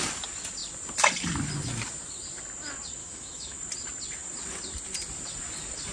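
Forest ambience by a jungle creek: a steady high-pitched insect drone with scattered short bird or insect chirps. A single sharper, louder sound stands out about a second in.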